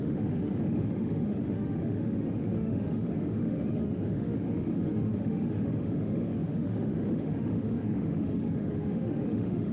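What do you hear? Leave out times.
Steady cabin roar of an Airbus A319 in climb, heard from inside the passenger cabin: a deep, even rushing of engine and airflow.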